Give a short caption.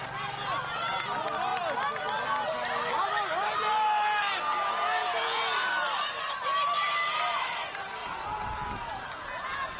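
Police motorcycle sirens sounding, several overlapping rising and falling wails.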